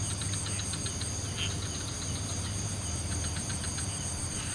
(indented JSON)
{
  "title": "Ubud, Bali, Indonesia - Night frogs and crickets",
  "date": "2014-04-13 22:00:00",
  "latitude": "-8.49",
  "longitude": "115.26",
  "altitude": "257",
  "timezone": "Asia/Makassar"
}